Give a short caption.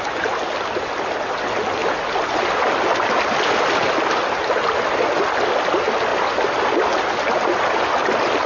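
Shallow river running over gravel.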